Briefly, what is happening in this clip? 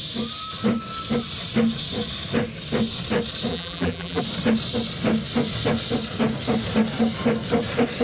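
Two narrow-gauge saddle-tank steam locomotives double-heading a train past.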